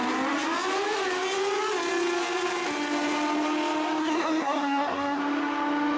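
Two Pro Street drag-racing motorcycles launching and racing down the track at full throttle: the engine pitch rises sharply off the line, then holds high with a step down in pitch at each gear change.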